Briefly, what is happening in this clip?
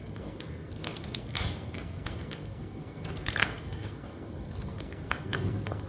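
Clear plastic of a waterproof phone pouch crinkling and rustling as it is handled.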